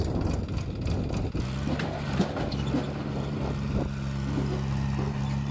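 Powertrac 434 DS tractor's three-cylinder diesel engine running as it pulls a tipping trailer with its bed raised, settling into a steady low note about one and a half seconds in, with scattered knocks and rattles.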